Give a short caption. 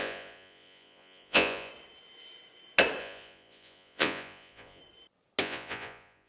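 Heavy hammer striking a seized steel bottle jack clamped in a vise.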